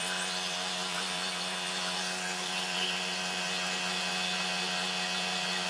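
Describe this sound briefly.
Champion portable generator's small single-cylinder engine running steadily at governed speed.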